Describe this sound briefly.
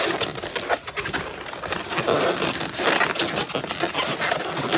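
Latex modelling balloons being twisted and worked together by hand, rubbing and squeaking against each other with small crinkly clicks.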